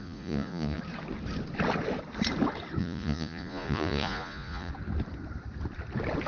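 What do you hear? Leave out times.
Creek water rushing and splashing.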